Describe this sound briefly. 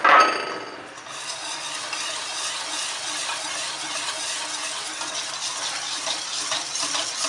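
Wire whisk beating crepe batter in a stainless steel mixing bowl, mixing in melted butter.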